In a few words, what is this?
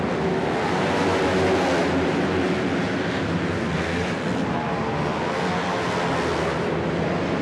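motorcycle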